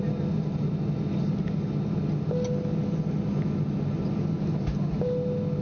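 Cabin noise of an Airbus A320-214 taxiing: a steady hum from its CFM56 engines at low thrust, with a faint knock from the landing gear about four and a half seconds in. A short steady tone comes about every three seconds.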